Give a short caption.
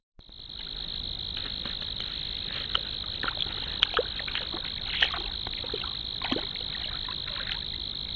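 Steady high-pitched trilling chorus of night insects, with scattered light crackles and rustles as a beaver moves through twigs and brush.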